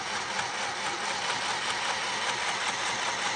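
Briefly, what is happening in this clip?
Small plastic mini sewing machine running steadily at its low speed setting, the needle stitching through two layers of 1000D Cordura in an even, unbroken buzz.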